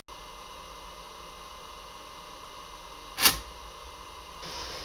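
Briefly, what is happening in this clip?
Gauge 0 tinplate model train running on metal track, its rattle and motor whir growing steadily louder as it approaches.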